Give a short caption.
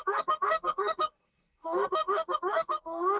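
Canada goose call blown from the hunting blind.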